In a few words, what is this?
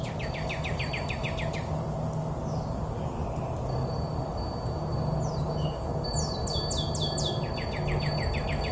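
bird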